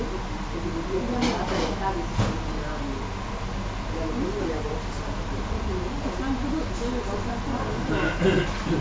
trattoria alla nuova speranza, castello 145, venezia